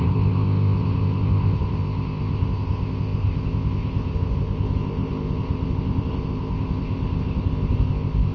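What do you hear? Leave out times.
Diesel-electric locomotive's engine rumbling steadily as it draws a passenger train slowly into the station, with a faint steady whine above the rumble.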